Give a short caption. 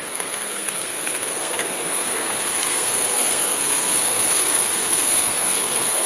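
Rushing stream water pouring through a narrow rock gorge.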